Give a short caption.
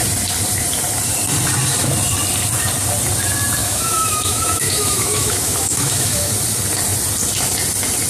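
Chicken chilli pakoras sizzling and bubbling in hot deep-frying oil.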